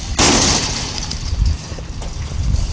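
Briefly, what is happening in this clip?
Rumble and low bumps of handling noise from a body-worn camera while walking with a metal detector.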